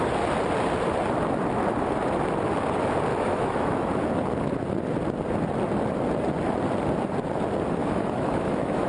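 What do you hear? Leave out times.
Steady wind noise buffeting the microphone of an RC airplane's onboard FPV camera in flight, with no distinct motor tone.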